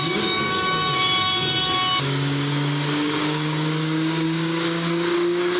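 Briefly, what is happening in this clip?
Turbocharged VR engine of a Mk2 VW Golf making two full-throttle pulls on a chassis dyno at about 1 bar of boost, its pitch climbing steadily through the revs each time.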